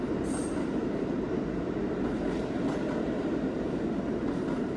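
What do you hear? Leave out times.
New York City Subway C trains in a station: one runs out with a steady rumble of wheels, rail-joint clicks and a brief high wheel squeal.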